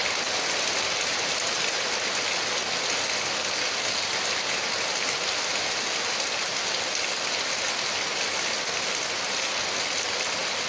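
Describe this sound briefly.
Steady rain falling: an even hiss with now and then a louder single drop.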